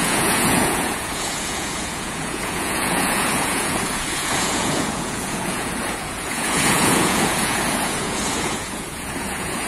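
Small sea waves lapping and breaking on a sandy beach, the wash swelling and falling back every few seconds.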